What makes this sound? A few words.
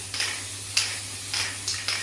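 spray can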